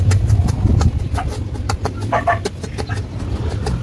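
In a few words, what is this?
chicken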